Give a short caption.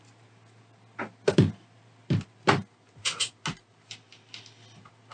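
Hands fitting a battery pack into the plastic battery bay of a FrSky Taranis X9D Plus radio transmitter: irregular clicks, taps and knocks of plastic and the battery plug and leads being handled.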